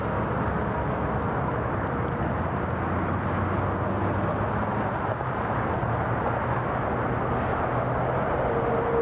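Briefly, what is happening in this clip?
Steady, continuous noise of freeway traffic, the rush of tyres and engines passing without a break.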